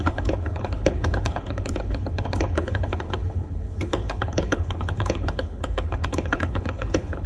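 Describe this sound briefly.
Continuous fast typing on an NJ68 mechanical keyboard with Gateron Yellow Milky linear switches on 67 g springs and OSA-profile keycaps: a dense, unbroken stream of keystroke clacks.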